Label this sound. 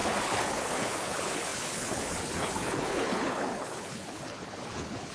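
sea waves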